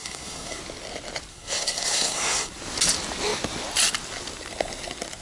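Ice scoop scraping slush and snow out of an ice-fishing hole: soft scratchy scooping, with two short sharp clicks about three and four seconds in.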